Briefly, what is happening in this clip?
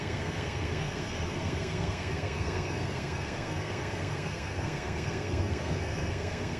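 Train running along the track: a steady low rumble with rolling noise.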